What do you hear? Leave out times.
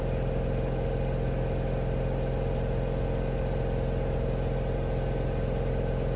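Engine idling steadily.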